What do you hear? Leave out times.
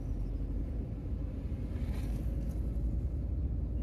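Road noise inside a moving car: a steady low rumble of engine and tyres.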